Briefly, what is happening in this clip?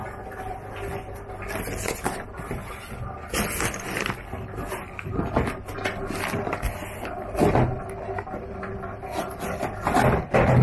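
Cardboard packaging being handled on a wooden table: scattered taps, rustles and knocks as the box is moved and pressed.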